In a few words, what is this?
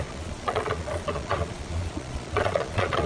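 turntable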